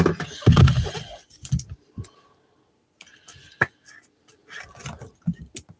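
Trading cards being handled by hand: a low bump about a second in, then scattered light clicks and plastic ticks as the cards are shifted and tapped.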